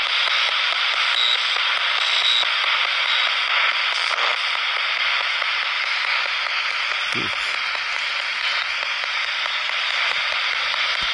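Steady hiss of radio static with faint ticks scattered through it, and one short low bump about seven and a half seconds in.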